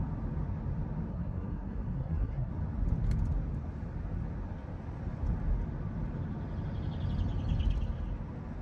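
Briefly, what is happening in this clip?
A car driving on the road.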